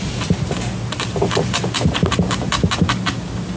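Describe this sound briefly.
Felting needle repeatedly punching wool into a cellulose sponge pad.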